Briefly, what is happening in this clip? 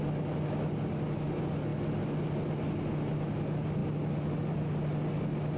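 Claas Lexion combine harvester running steadily at working speed while unloading corn through its unloading auger into a grain cart alongside: a loud, even mechanical drone with a strong steady low hum.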